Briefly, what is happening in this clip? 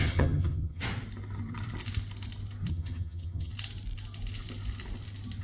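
Small clicks and scrapes of a metal pry tool worked around the frame of a sat-nav, separating its glued touch screen.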